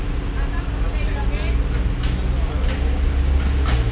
Workers and bulldozers in the street
Barcelona, Spain